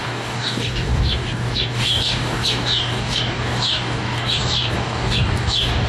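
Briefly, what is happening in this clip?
House sparrows chirping, many short chirps in quick succession, over a low steady hum.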